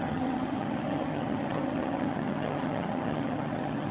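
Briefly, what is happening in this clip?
Diesel engines and hydraulics of forestry machines at work, a Cat mini excavator with a grapple and a log forwarder, running steadily: a constant engine drone with an even hum held over it.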